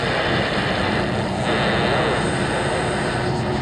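Steady drone of a semi truck's engine and tyre noise, heard inside the cab.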